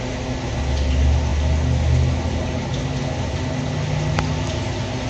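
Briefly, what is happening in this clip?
Steady mechanical hum and hiss of running equipment.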